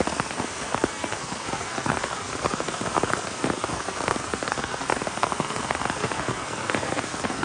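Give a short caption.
Heavy rain falling steadily, a dense even hiss of drops hitting the ground and surfaces.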